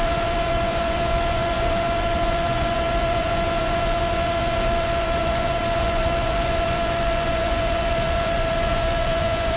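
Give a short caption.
Emax RS2205 brushless motor spinning the pusher propeller of a Z-84 flying wing at steady part throttle, about half, picked up by the onboard camera.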